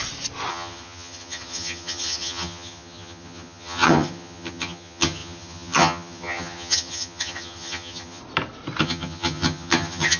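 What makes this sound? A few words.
power drill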